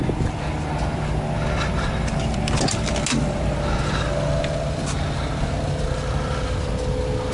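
Steady low drone of an idling diesel semi-truck engine, with two sharp knocks about two and a half seconds in.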